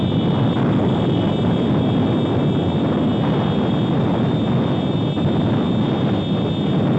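Loud, steady rush of wind and road noise from a moving motorbike, with a thin, steady high whine above it.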